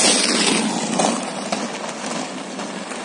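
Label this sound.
wind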